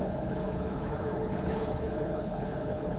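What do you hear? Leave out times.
Kawasaki Heavy Industries C151 metro train heard from inside the carriage while running at speed on the elevated track. There is a steady rumble of wheels on rail.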